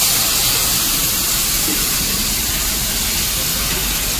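Buttermilk and gram-flour kadhi batter freshly poured into hot tempering oil in a steel kadai, hissing and sizzling steadily as it throws off steam, easing slightly at first.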